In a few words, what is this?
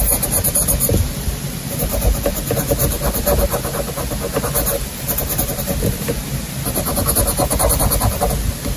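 coloured pencil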